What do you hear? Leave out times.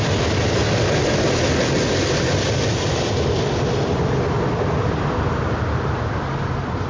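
Freight train of open hopper cars rolling past on the rails.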